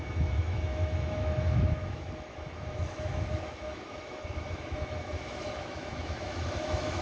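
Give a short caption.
Passenger coaches of a Trenord regional train rolling past at close range, their wheels rumbling along the rails.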